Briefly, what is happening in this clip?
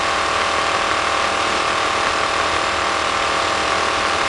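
Steady drone of a light aircraft's engine and propeller in flight, heard from inside the RV-9A's cockpit: an even rushing noise with a constant hum, unchanging throughout.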